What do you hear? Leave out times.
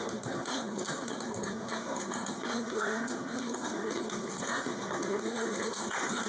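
Small puppies' claws clicking and skittering irregularly on a tiled floor, a steady low hum underneath.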